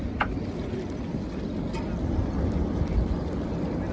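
Steady low rumbling noise of wind buffeting the microphone, with a few sharp cracks from an advancing a'a lava flow, the clearest about half a second in and another about two seconds in.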